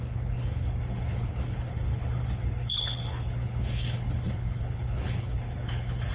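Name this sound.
seal rings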